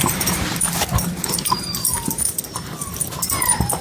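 German shepherd puppy whimpering softly: a few short, high, falling whines, with light clicks and rustling as it settles down with its ball.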